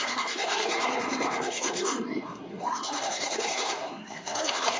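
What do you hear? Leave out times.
Hand file rasping back and forth on a metal workpiece clamped in a bench vice, smoothing a freshly cut slot. The strokes run on with short breaks a few times.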